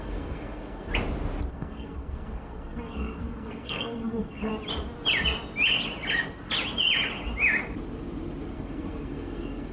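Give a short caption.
Wild bird calling.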